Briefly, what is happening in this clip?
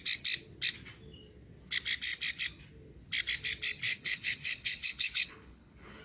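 Female plain prinia (prenjak sawah) giving its 'klik' call.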